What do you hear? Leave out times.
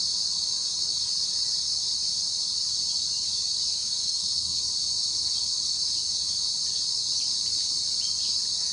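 Steady, high-pitched chorus of insects singing without a break.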